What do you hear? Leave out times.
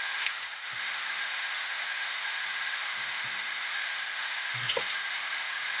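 Shrimp heads, shells and squid trimmings sizzling steadily in olive oil in a small stainless saucepan, being toasted for a seafood stock. A few light taps of a utensil on the pan sound over the sizzle.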